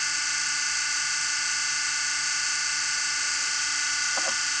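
Tekin Gen 2 21.5 brushless motor spinning with no load, driven by a motor analyzer during a timing measurement: a steady, high-pitched electric whine made of several tones.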